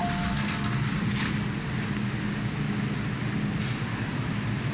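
MTR M-Train door chime, a high note then a lower note, sounding through about the first second, followed by the steady low hum of the train standing at the platform.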